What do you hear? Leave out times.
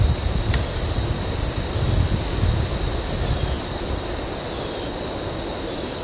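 Steady, high-pitched insect chorus droning without a break, over a low rumble, with a few faint clicks.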